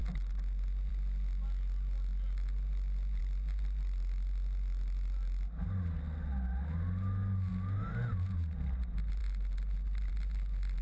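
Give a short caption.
Motorcycle engine idling with a steady low rumble.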